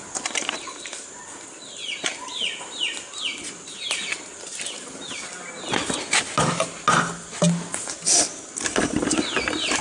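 Chickens calling nearby: a quick run of short, high, falling peeps, several a second, which stops around the middle and comes back near the end. Sharp clicks and knocks from fish and bamboo being handled over a steel bowl come in the middle.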